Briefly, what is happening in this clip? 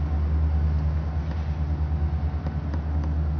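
A steady low drone like a running engine nearby, with scattered light clicks and taps as the generator's plastic side cover is fitted and screwed back on.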